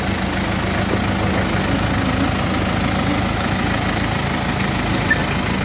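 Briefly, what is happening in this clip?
Diesel engine of a Hyundai H-100 pickup truck idling steadily while the truck stands still.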